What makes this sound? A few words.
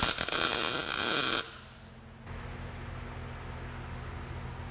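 welder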